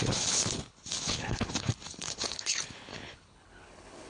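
Microphone handling noise: rustling, crackling and sharp clicks as a small handheld cabled microphone is rubbed against a beard and fingers. It dies away about three seconds in.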